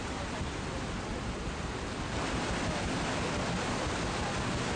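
Steady rushing and churning of water along the hull of a paddle steamer under way, with wind on the microphone; it grows louder about two seconds in.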